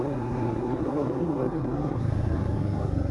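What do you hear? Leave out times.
Side-by-side UTV's 1000 cc parallel-twin engine running hard on a dirt trail, its revs rising and falling again and again with the throttle, heard from on board.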